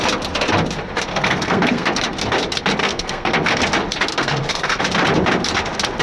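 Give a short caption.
Hail and heavy rain pelting cars and the street: a dense, steady clatter of many small hits over the hiss of rain.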